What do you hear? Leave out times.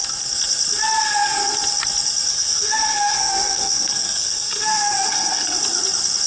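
Steady high-pitched chorus of insects.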